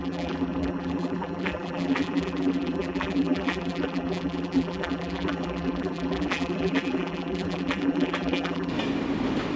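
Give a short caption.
SNCF Corail passenger coaches rolling past on the station track: a steady rumble of wheels on rail with irregular clicks and knocks as they cross rail joints and points.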